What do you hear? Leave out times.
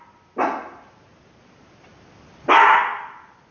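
A dog barking.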